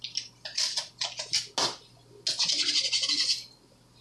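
Plastic piping bag crinkling as buttercream is squeezed out through the tip onto a cake layer: a scatter of small clicks with one sharper snap, then about a second of rapid rasping.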